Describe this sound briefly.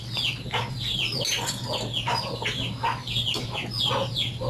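Chickens chirping and clucking.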